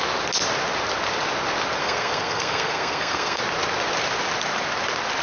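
Steady hiss like falling rain, with one sharp click about half a second in and a few fainter ticks later.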